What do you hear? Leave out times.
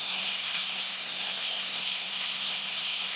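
Small electric motor and gears of a 1960s Yonezawa battery-operated tinplate Porsche 906 toy car whirring steadily as it runs.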